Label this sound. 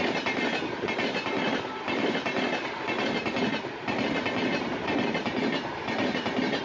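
train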